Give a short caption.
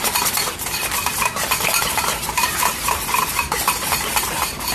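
Wire whisk beating rapidly against a ceramic bowl, whisking a flour-and-water slurry smooth to take out the lumps.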